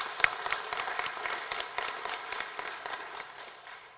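Fairly faint applause: many hands clapping, tapering off and dying away near the end.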